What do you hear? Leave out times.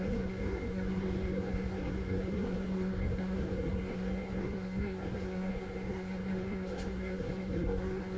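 Steady low machine hum with a faint hiss over it, the room tone of an office, broken only by a few faint clicks.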